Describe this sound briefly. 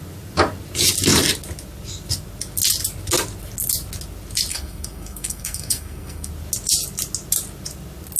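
Shells of boiled shrimp crackling and snapping as they are peeled off by hand: irregular short, crisp crackles in quick spells.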